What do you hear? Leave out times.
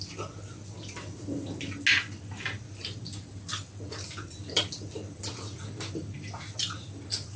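Wet chewing and lip-smacking from people eating roti and chilli chicken by hand.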